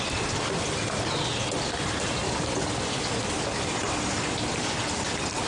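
Steady faint outdoor background hiss with scattered soft ticks and clicks.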